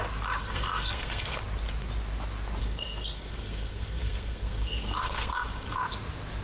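Bird calls: short chirps with a quick upward-hooked note, mixed with a run of three short rough notes. The group comes just after the start and again about five seconds in.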